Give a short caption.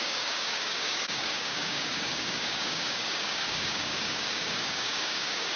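Steady, even rushing hiss of rain and falling water.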